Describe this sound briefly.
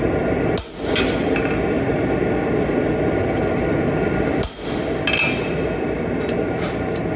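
Blacksmith's hammer striking steel on an anvil in scattered single blows, some in quick pairs, with a short metallic ring after each strike. A steady rushing noise runs underneath.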